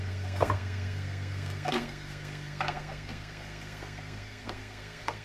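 Plastic clicks and knocks as a filter is seated in an air purifier and its slatted front grille is pressed into place, about five separate clicks spread over a few seconds. A steady low hum runs underneath.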